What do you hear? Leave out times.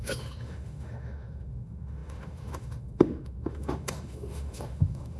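Carpet edge being worked into place along a hardwood floor with a metal carpet stair tool.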